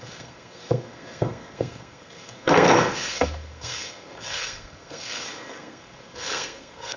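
A few light taps, then a loud sharp knock about two and a half seconds in as a paintbrush is set down on the table. Then four short swishes of a palm rubbing across the freshly primed wooden panels.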